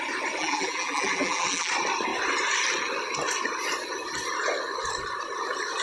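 Shallow river water flowing steadily over a sand flat, a continuous gurgling wash.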